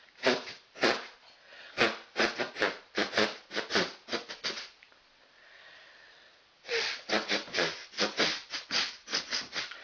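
A man blowing his nose into a tissue in a run of short, sharp blasts, about a dozen in quick succession, then a pause of a couple of seconds, then about ten more.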